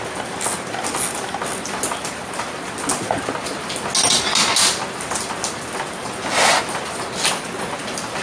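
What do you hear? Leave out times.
Metal hand tools and pump parts clicking, knocking and scraping on a workbench as a small electric water pump is reassembled, over a steady background hiss. The knocks are scattered.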